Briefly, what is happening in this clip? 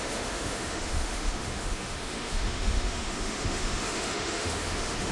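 Steady broad rushing noise with an uneven low rumble beneath it.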